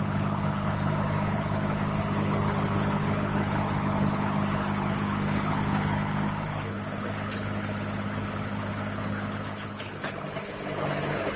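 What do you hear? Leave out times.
A mini excavator's engine running steadily.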